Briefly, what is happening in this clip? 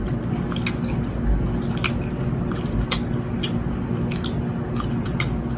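Close-up mouth sounds of someone chewing a soft, chewy Now and Later taffy candy: small wet clicks and smacks scattered irregularly, over a faint steady hum.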